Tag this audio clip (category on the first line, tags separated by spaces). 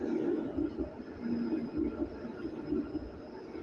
Sound effects > Vehicles
tram tramway transportation vehicle